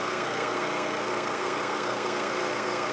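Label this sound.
generator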